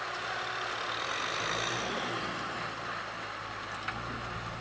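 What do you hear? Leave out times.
Kubota M6040SU diesel tractors running steadily under load as they push soil with front blades, a deep, even engine hum.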